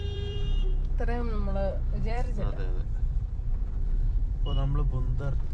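Steady low rumble of a moving Mahindra car heard from inside the cabin, engine and road noise. Near the start a vehicle horn sounds once, a steady honk lasting about a second.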